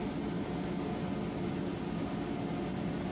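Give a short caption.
Steady low mechanical hum of a running machine.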